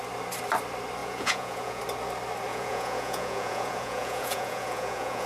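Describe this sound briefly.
Light handling sounds of a cotton candle wick and a small wooden wick block.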